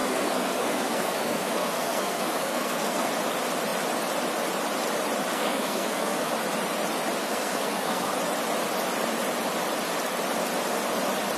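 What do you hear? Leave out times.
A fast-flowing river rushing over rocks in shallow rapids: a steady, even rush of water.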